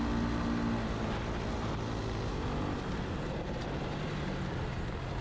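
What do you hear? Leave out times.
Honda Tornado 300's single-cylinder engine running at a steady cruise.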